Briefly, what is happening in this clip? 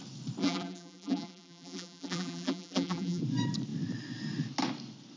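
Knocks and thuds of an aluminium-framed solar panel being stood on and lowered onto a metal sandwich roof panel and its mounting rails, with footsteps on the metal panel. About eight separate knocks, over a steady low rumble.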